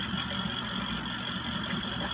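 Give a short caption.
Steady hum of reef aquarium equipment running: pumps and circulating water, with a thin high whine above the low hum.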